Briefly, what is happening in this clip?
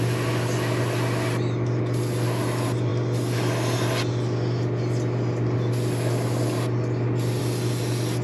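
Airbrush spraying paint onto a hard-bodied fishing lure in on-and-off bursts of hissing air, over a steady low hum.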